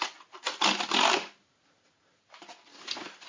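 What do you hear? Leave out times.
Cardboard mailer box being handled and torn open by hand. Quick scrapes and taps.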